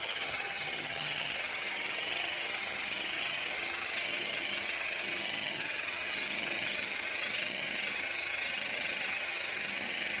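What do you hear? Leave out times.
Handheld rotary buffer with a white buffing pad, running against a fiberglass boat hull to compound oxidized gelcoat.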